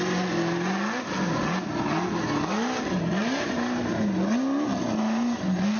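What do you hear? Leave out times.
Ultra4 rock-racing buggy's engine idling steadily.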